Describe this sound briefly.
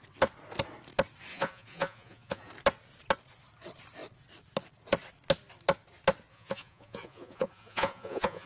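Fish scales being scraped off a whole red tilapia with a flat scraper on a wooden chopping block.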